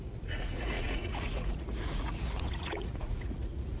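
Water lapping and sloshing against a plastic kayak hull, with a hissy splash about a second in and a couple of small knocks near three seconds, as a landing net is worked in the water to land a carp.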